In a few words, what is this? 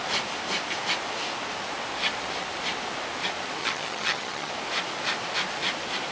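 pen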